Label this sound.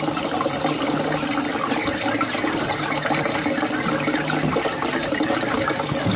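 water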